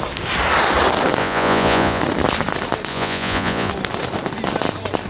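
Two small firework ground fountains hissing as they spray sparks, with fine crackling through the hiss; the hiss flares up about half a second in.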